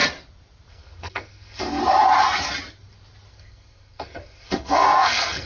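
Ohio Tool #28 wooden plough plane cutting a groove in a board: two full scraping strokes of about a second each, after the tail of the previous one, with short pauses between. The groove is nearly at full depth, close to where the plane's steel depth stop bottoms out.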